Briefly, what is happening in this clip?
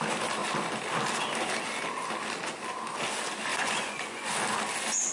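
Water sloshing and dripping as hand-forged iron tongs are lifted out of a plastic bucket of quench water, with scattered clicks of the metal being handled. Later a bird gives two short high chirps.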